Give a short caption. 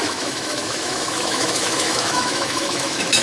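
Achar gosht curry simmering in an open aluminium pot on a gas burner: a soft, steady bubbling of the gravy.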